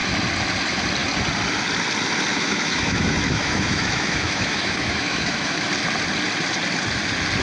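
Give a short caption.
Muddy water pouring over a low grassy bank into a frothing pool: a steady rushing splash with a low rumble underneath.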